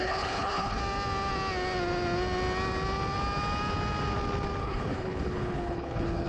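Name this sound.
race car engine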